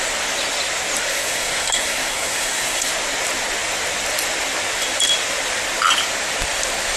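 Light clicks and taps of cracked walnut shells being picked apart by hand and set down on a brass mortar lid, with one louder dull thump near the end, over the steady rush of a river.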